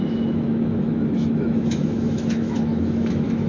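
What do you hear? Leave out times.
Interior of an Alsthom TFS tram under way: a steady low rumble with a constant hum and a few faint clicks.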